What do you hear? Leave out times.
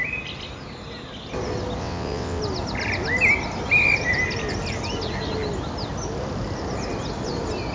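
Outdoor birds calling and chirping, with several bursts of quick high trills and short calls over a steady low background noise.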